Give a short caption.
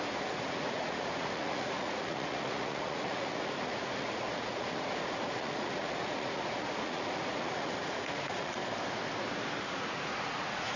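Homemade large-scale tornado machine running: its ceiling fan and the swirling air make a loud, steady rushing noise.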